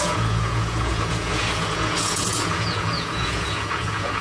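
Gaggia Classic steam wand hissing steadily into a milk pitcher while steaming milk, over a low machine hum, with a few light clicks about two and a half seconds in.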